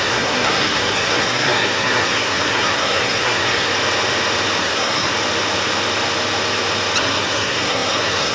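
Maho MH 600 E horizontal mill drilling through a metal block with a long twist drill: a steady machine hum and cutting noise.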